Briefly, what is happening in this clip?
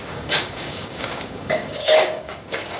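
A cardboard box and a small paper packet handled and peeled open by hand.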